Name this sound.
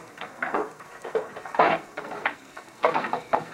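handling noise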